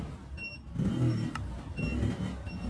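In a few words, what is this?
machine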